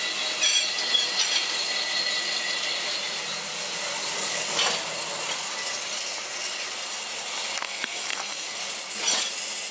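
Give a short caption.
Paper-cutting, counting and stacking machine for dough products running steadily with a high whine.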